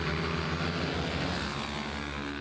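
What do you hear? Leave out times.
Several pit bike engines racing, their revs rising and falling as the bikes accelerate and brake through the corners, with more than one engine note heard at once.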